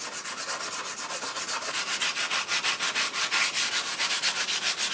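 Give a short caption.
Sandpaper rubbed by hand in quick, even back-and-forth strokes over a dried epoxy putty patch on a wooden table leg, sanding the repair smooth.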